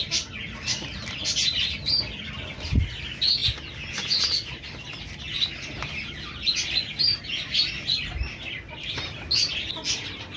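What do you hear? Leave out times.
A cageful of small birds chirping, many short overlapping calls going on without a break.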